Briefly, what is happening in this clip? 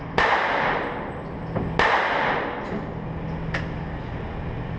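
M1 carbine firing semi-automatic .30 Carbine rounds.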